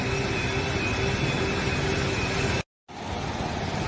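Steady motor-vehicle engine noise with two faint steady tones in it. It is broken by a sudden split-second gap of silence about three seconds in, then carries on much the same.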